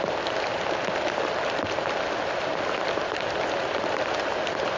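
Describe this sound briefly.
Swollen river rushing over a weir, a steady even rush of water, with scattered sharp ticks and taps throughout.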